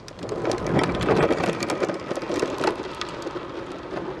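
Hard plastic wheels of a Big Wheel tricycle rolling on asphalt: a gritty rumble full of small clicks, loudest about a second in, then easing as it rolls away.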